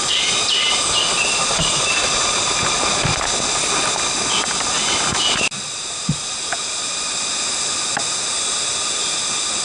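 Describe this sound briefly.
Steady high insect chorus in tropical forest, a continuous buzzing drone at several pitches.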